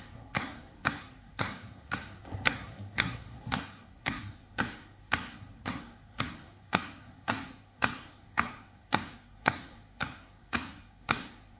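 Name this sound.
ticking beat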